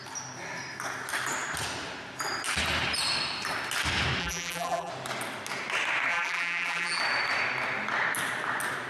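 Table tennis ball clicking off bats, the table and the hall floor, a quick series of sharp clicks each with a short high ping. In the second half a louder wash of crowd noise rises and fades.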